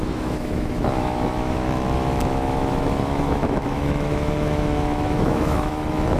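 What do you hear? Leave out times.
Sport motorcycle engine running at road speed from the rider's seat. Its pitch holds, rises and falls slowly with the throttle and dips briefly a few times, over a steady rush of wind and road noise on the microphone.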